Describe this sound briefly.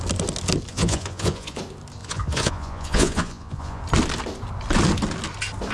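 Plywood boards and wooden slats knocking, cracking and scraping as they are pushed aside by hand, a run of irregular sharp knocks with rubbing in between.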